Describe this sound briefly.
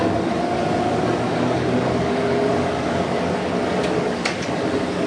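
British Rail Class 05 diesel shunter running in motion, heard from inside its cab.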